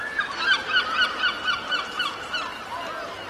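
A bird calling a rapid series of short, honking notes, about four a second, fading out about two and a half seconds in, over a steady background hiss.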